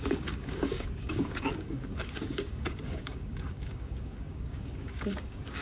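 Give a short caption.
Handling noise as a new laptop is moved about in its cardboard box: scattered light taps and knocks.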